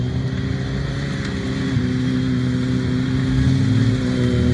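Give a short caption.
Jeep Wrangler TJ engine running at steady low revs as it crawls up a muddy, rutted track, growing louder as it approaches.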